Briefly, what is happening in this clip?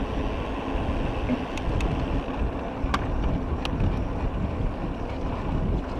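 Wind buffeting an action camera's microphone as a mountain bike rides down a dirt trail. Tyres rumble steadily, and the bike rattles and clicks sharply over bumps a few times.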